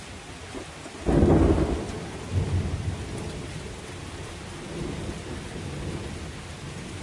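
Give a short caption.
Heavy rain falling steadily in a thunderstorm.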